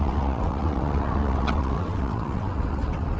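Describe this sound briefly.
Road traffic on the road alongside: a steady rumble of cars, with a delivery lorry going by.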